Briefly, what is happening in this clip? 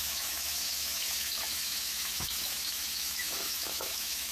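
Impossible plant-based ground meat and chopped onions sizzling steadily in oil in a cast-iron skillet. A few light clicks sound over the sizzle.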